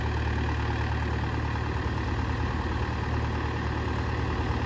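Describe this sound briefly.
Mahindra 575 DI tractor's four-cylinder diesel engine running steadily.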